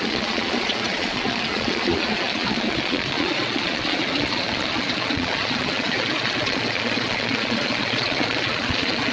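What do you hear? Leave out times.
A steady rushing hiss of running water, even throughout, with a few faint clicks.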